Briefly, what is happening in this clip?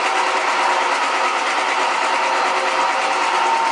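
Small benchtop metal lathe running, spinning an aluminum workpiece being turned down, with a steady whine from its motor and gearing.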